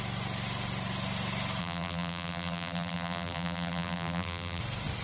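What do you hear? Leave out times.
Engine of a Brielmaier walk-behind motor mower running steadily while it pushes hay with a hay-pusher blade.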